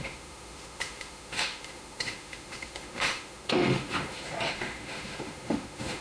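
Pieces of cardboard being handled and fitted together by hand: scattered light taps and knocks, with one louder knock about three and a half seconds in.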